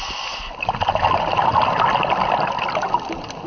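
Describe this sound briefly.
Scuba diver's breathing through a regulator underwater: a short hiss on each inhale.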